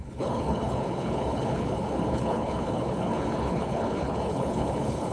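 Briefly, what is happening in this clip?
Kitchen cooking noise from a wok of crab broth on a gas burner.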